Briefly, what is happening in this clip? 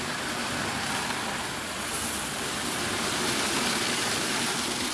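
Christ Genius gantry car wash running.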